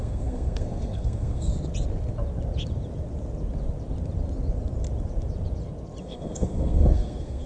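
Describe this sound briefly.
American goldfinches at a feeder giving short, high chirps, scattered through.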